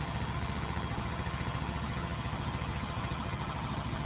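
Yamaha Mio i 125 scooter's 125 cc single-cylinder fuel-injected engine idling steadily, with an even, rapid putter.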